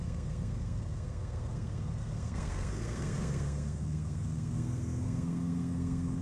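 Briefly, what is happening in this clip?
Light aircraft's piston engine and propeller running unevenly at low taxi power.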